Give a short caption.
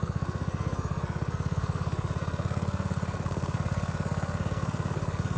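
Coleman minibike's small single-cylinder four-stroke engine running under throttle while riding, with rushing air noise.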